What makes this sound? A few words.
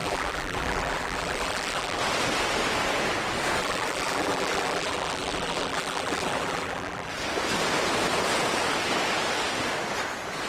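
waves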